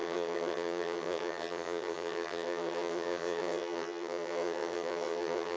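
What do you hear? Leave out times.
Large taper-shank twist drill cutting through a metal block in a milling machine, a loud drone with a chattering edge as it takes the final-size hole.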